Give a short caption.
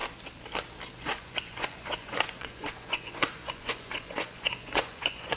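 Close-miked chewing and biting of super crispy baked pork belly.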